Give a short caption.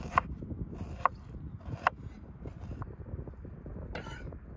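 Kitchen knife slicing an onion on a wooden cutting board.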